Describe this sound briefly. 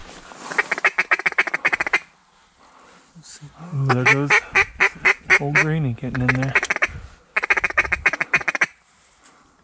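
Mallard duck calls blown by hand.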